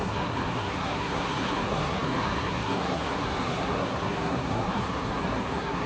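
Ocean surf breaking and washing ashore: a steady, unbroken wash of noise.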